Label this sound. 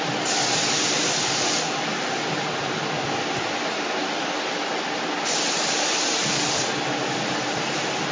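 spray gun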